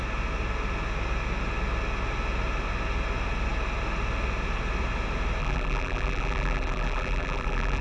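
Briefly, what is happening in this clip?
Helicopter cabin noise in steady cruise: a low rotor rumble under a turbine whine made of several steady high tones, unchanging throughout.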